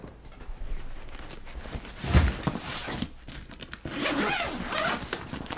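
A fabric suitcase being handled and unzipped: zipper rasping and fabric rustling, with a soft thump about two and a half seconds in.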